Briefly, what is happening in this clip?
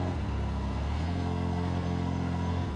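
Benelli TRK 502X's 500 cc parallel-twin engine running at idle, its note wavering slightly.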